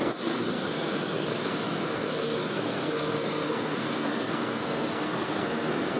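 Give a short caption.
New Holland TC5.30 combine harvester running at close range while harvesting rice: a steady, loud engine and threshing-machinery noise.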